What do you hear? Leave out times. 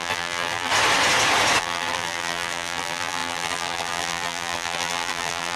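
Inclined enclosed chain conveyor and plant machinery running steadily: an even, loud mechanical noise with a constant hum underneath.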